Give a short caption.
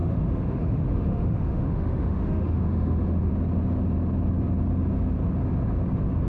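Steady low engine drone with tyre and wind noise inside a car's cabin cruising at motorway speed. The engine note shifts slightly in pitch a few times.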